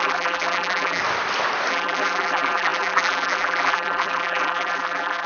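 Audience applauding at the close of a lecture, steady clapping that begins to fade near the end.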